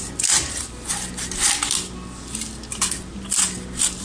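Large kitchen knife cutting down a raw whole chicken's backbone: a quick, irregular series of short, sharp crunches as the blade goes through bone and cartilage.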